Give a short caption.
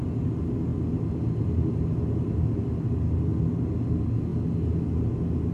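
ATR twin-turboprop airliner's engines and propellers running at low power while the aircraft taxis after landing, heard from inside the cabin. A steady, loud, low drone with a faint steady whine above it.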